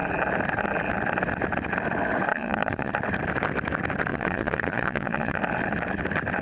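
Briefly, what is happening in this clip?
Mountain bike rolling down a dirt trail, heard from a camera mounted by the rear wheel: a steady rumble and rattle from the knobby tyre on dirt and the bike shaking over the ground.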